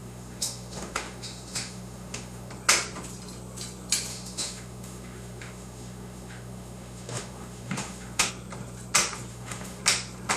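A run of short, sharp clicks and taps, about twenty in all at an irregular pace, starting about half a second in and pausing for a few seconds midway, over a steady low hum.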